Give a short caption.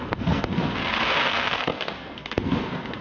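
Backyard consumer aerial fireworks going off in rapid succession: a dense run of bangs and crackling.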